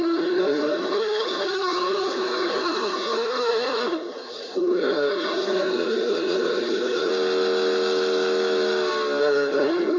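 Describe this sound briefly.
Southern Railway #4501's three-chime steam whistle sounding four loud blasts, each a steady chord over a rush of steam.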